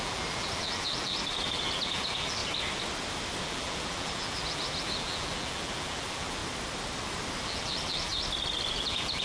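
A small songbird singing: two full trilled phrases about seven seconds apart, each a run of quick notes ending in a brief flourish, with a shorter fragment between them, over a steady background hiss.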